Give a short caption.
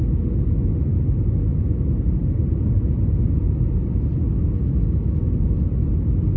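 Steady low rumble of an Airbus A320's cabin noise in flight: engine and airflow noise heard from inside the passenger cabin on approach, with a faint steady hum above it.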